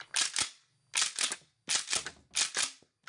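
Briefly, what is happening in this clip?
Mossberg 590 Shockwave 12-gauge pump-action shotgun being racked hard and fast.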